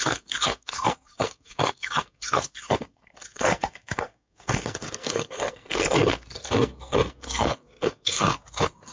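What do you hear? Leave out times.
Crunching and chewing of compacted white crushed ice.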